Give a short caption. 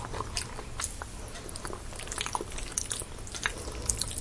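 A person eating: steady chewing and biting, with many short, sharp crunches and wet mouth clicks scattered throughout.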